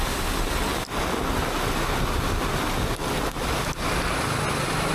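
Heavy rain pouring down onto a wet street, with a dump truck's diesel engine coming alongside; its steady low hum grows plain near the end.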